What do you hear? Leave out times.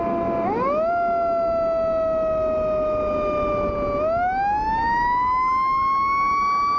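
Fire engine's mechanical siren wailing.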